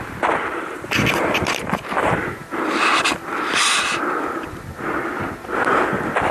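Footsteps crunching through snow, with irregular sharp crackles and rustling of clothing close to the microphone.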